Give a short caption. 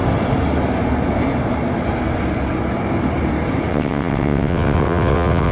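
Crawler bulldozer running as it pushes through a snow pile, its diesel engine working steadily.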